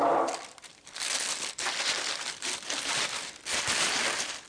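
Thin plastic wrapping crinkling and rustling in irregular handfuls as it is handled around a boxed turntable, after a brief louder sound at the very start.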